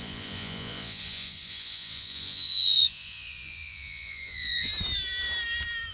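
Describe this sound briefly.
Stovetop whistling kettle on a portable gas stove coming to the boil: a steady hiss.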